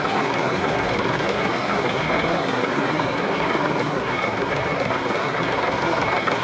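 Small electric motor and gears of a home-made toy tractor running steadily, with a dense whirr, as its rear wheel spins in loose sand without moving forward.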